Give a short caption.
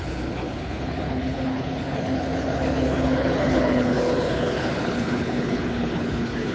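City street traffic, with cars and city buses driving past.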